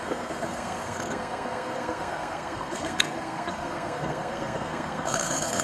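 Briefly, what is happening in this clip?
Milling machine running, its disc gear cutter cutting teeth into a Teflon bevel gear blank.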